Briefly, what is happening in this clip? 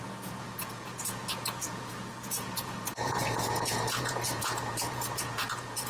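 A cockatiel and a budgerigar cracking seed husks.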